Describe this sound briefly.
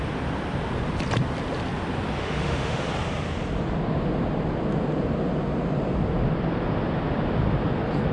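Steady rush of wind and moving river water.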